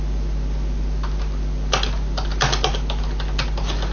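Typing on a computer keyboard: a short run of key clicks that starts about a second in and comes thickest in the second half, over a steady low hum.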